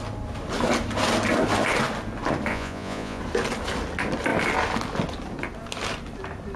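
Crumpled brown wrapping paper rustling and crinkling as a cat digs and shuffles through it inside a cardboard box. It comes in irregular bursts, loudest about one and a half seconds in and again about four and a half seconds in.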